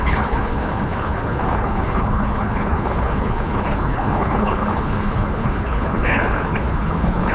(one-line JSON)
{"title": "Maanstraat, Mechelen, België - Manewater", "date": "2019-01-19 16:40:00", "description": "Church bells and jackdaws", "latitude": "51.04", "longitude": "4.51", "altitude": "4", "timezone": "Europe/Brussels"}